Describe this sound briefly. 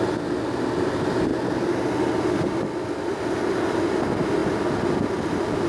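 Wind buffeting the microphone on the open deck of a car ferry, over the steady drone of the ship's engines.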